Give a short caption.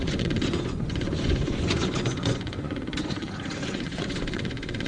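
Wind buffeting the microphone in a steady low rumble, with scattered sharp clicks and rattles as Dungeness crabs are handled in a wire crab pot.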